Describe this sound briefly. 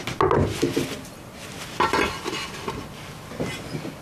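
A heavy pot being set down on a wooden board and its lid handled.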